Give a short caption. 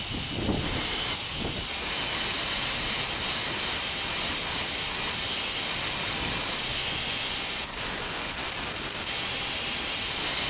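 Belt grinder running with a forged steel double bit axe head pressed against the abrasive belt: a steady high hiss of grinding.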